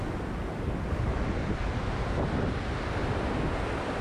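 Heavy ocean surf breaking and washing over a rocky lava shoreline, a steady rushing noise, with wind buffeting the microphone.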